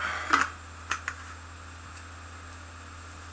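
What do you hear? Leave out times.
Plastic drink bottle handled and its cap screwed on.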